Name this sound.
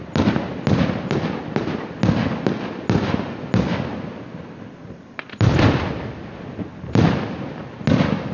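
fireworks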